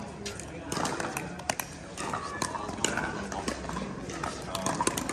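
Pickleball court ambience: indistinct voices of players talking and a few scattered sharp knocks.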